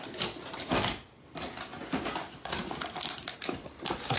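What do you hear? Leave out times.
Cardboard packaging and the metal bracket parts of a TV wall mount being handled: rustling and scattered clicks and knocks.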